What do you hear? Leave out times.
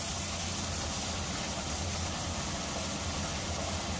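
Frying in a stainless steel wok, with a wooden spatula knocking and scraping against the metal.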